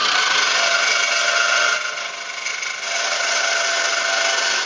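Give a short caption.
Miter saw with a 2 hp motor on speed control, its blade at about 1500 RPM, cutting through 3-inch square steel tube with a 3/16-inch wall: a steady grinding with ringing tones.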